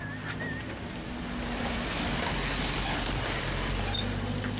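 A motor vehicle engine running, growing louder toward the middle and then easing off.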